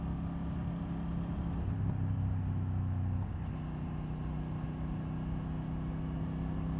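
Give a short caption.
Triumph Tiger 900 Rally Pro's inline three-cylinder engine through the stock exhaust, heard from the rider's seat while riding on the road.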